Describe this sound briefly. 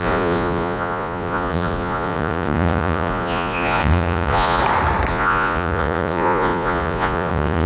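Table tennis balls clicking off bats and bouncing on tables at an irregular pace, each hit a sharp tick with a short high ping.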